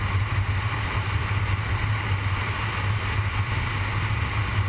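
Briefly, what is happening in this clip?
Car travelling at a steady highway speed: a constant road noise that holds level throughout, with no change in engine pitch.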